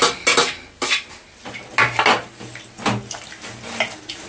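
Wooden spoon stirring boiled small sardines through cold water in a stainless steel pot to rinse them: water sloshing, with several sharp, irregular knocks of the spoon against the pot.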